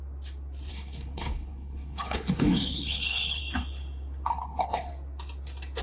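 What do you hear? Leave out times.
Light plastic clicks and taps of a formula scoop, baby bottle and formula tin's plastic lid being handled and pressed shut, over a steady low hum.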